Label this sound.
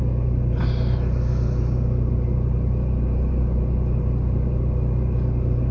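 machine hum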